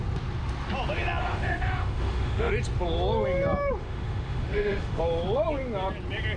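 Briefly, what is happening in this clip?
Fishing boat's engine running with a steady low rumble, with scattered sharp clicks and knocks from the deck and tackle.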